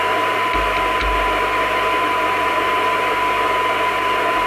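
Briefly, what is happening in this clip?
Nato 40FM CB radio receiving a very weak signal-generator signal, about 0.1 microvolt. Its speaker gives a steady test tone in a bed of receiver hiss.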